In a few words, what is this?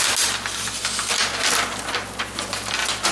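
paper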